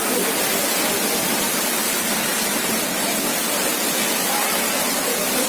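Heavy rain falling, a steady dense hiss that does not let up.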